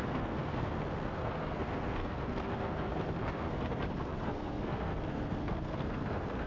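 Steady wind and road noise of a car driving, picked up by a dashcam microphone.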